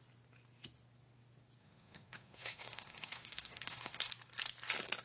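A couple of faint taps of cards being set down, then from about two and a half seconds in, crackling of a foil Pokémon booster pack wrapper being handled.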